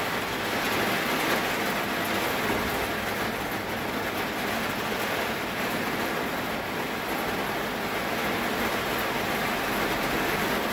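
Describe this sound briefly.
Heavy rain falling steadily on a vehicle, heard from inside the cabin as an even, continuous rush.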